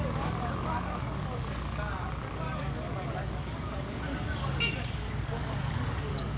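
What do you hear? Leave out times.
Motorcycle engines running in street traffic.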